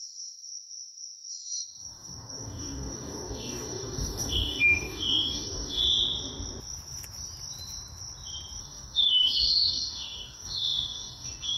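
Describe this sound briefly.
Small birds singing outdoors: short, varied chirps and warbles scattered through, over a steady high insect-like trill.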